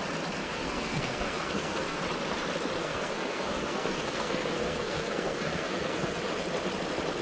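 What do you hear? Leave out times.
Small brook trout stream babbling steadily over rocks and a small drop between old concrete blocks.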